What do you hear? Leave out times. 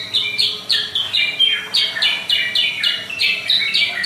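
Caged yellow-fronted canary (kutilang sutra) singing loudly in long phrases of rapid chirping notes.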